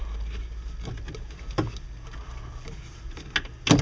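Scattered knocks and clunks from hands handling a rubber coolant hose and its fittings in a boat's engine bay, with the loudest knock near the end, over a low steady hum.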